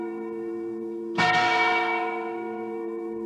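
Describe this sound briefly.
An 1856 courthouse clock bell tolling the hour.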